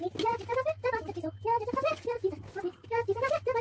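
A high-pitched voice talking in short phrases, with a faint low hum underneath.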